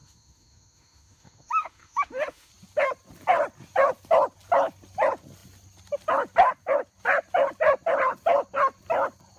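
Dogs barking on a rabbit chase, starting about one and a half seconds in and then going on steadily at about two to three barks a second. Crickets chirp steadily underneath.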